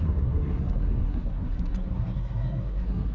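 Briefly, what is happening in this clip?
Car driving on a gravel road, heard from inside the cabin: a steady low rumble of engine and tyres on loose gravel, with a few faint clicks scattered through it.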